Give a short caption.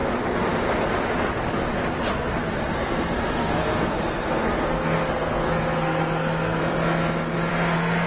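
Classic racing car's engine heard from inside the cockpit at full throttle, its pitch climbing as the car accelerates.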